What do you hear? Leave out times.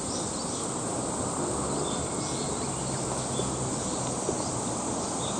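Outdoor insect drone.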